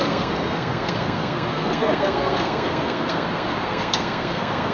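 Steady city street noise with faint distant voices and a few short, sharp ticks, the loudest about four seconds in.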